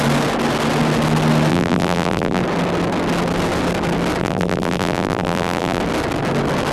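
A steady, loud rushing noise with no distinct events, over low sustained tones.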